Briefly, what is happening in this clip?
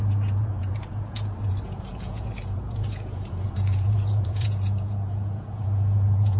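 Small metal parts clinking and rattling as a bracket, screws and a boost control solenoid are handled and fitted by hand, with many short sharp clicks.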